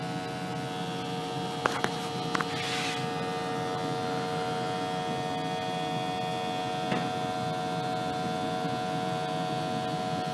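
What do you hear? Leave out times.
Steady hum of the sampling pump in a Testo 330-2 flue gas analyser, drawing exhaust gas from a wood-burning stove.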